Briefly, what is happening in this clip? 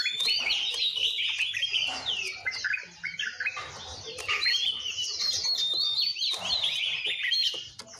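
Several songbirds chirping and singing at once: a dense chorus of quick, overlapping chirps and whistles, with a couple of brief lulls.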